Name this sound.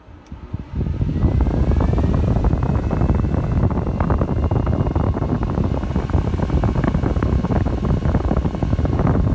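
cooling fan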